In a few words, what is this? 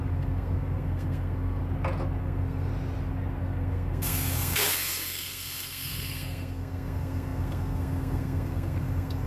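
compressed air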